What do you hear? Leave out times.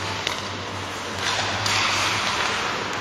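Ice hockey play: skate blades scraping and swishing on the ice under a steady hiss, with about eight sharp clacks of sticks hitting the puck and each other.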